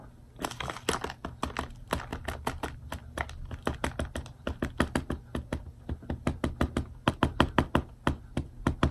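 A fast, irregular run of light taps or clicks close to the microphone, several a second, starting about half a second in.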